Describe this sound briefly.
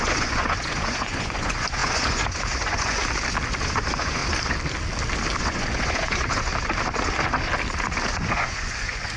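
Wind buffeting the microphone over the steady rushing and rattle of a mountain bike riding down a dirt trail.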